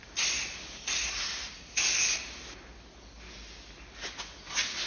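Aerosol spray can of matt black paint spraying in three short bursts of hiss over the first two and a half seconds, then a few faint clicks near the end.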